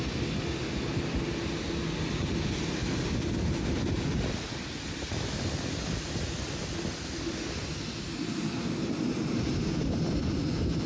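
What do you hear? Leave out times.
Jet airliner engines running, a steady high whine over a rumble that grows slightly louder over the span, with wind buffeting the microphone.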